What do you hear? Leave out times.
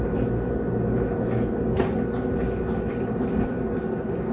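Steady mechanical hum of a kitchen appliance or fan.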